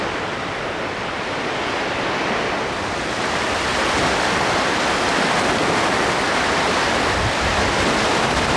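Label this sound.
sea waves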